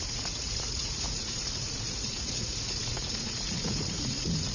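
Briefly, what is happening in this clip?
Steady rush of flowing water, with scattered low knocks and scrapes from a polar bear working at a plastic polytank and its food on concrete steps.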